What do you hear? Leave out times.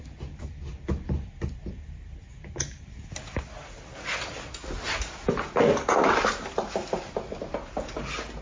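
A hand screwdriver driving screws through a TV wall-mount plate into the wall: irregular clicks, taps and short scraping bouts as the screws turn and the plate is handled.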